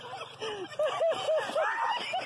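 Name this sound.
laughter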